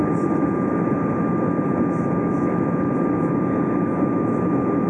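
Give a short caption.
Steady roar of jet engines and airflow heard inside the cabin of an Airbus A320 on approach with flaps extended.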